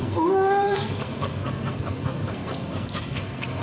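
Female cat in heat giving one drawn-out call, about a second long near the start, rising in pitch as it begins and then held steady.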